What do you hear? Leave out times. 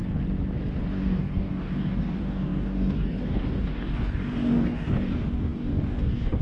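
Personal watercraft (jet ski) engine running steadily under way, with wind buffeting the microphone.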